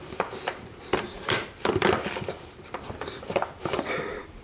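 Light rustling and scattered soft knocks from a dog nosing and pawing at a gift box, with a sharper knock about one and a half seconds in.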